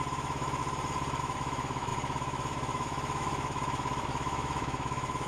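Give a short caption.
Woodland Mills HM122 portable bandsaw mill running steadily as its band blade cuts through a log, the engine holding an even pitch with a steady high whine over it.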